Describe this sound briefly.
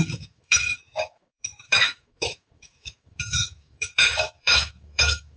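Metal fork clinking and scraping against a ceramic plate and bowl while chopped vegetables are pushed off the plate: about a dozen short, sharp clinks at an irregular pace.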